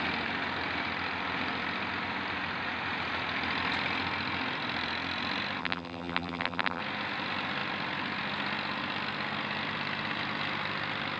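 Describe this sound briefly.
Massey Ferguson 240 tractor's three-cylinder diesel engine running steadily.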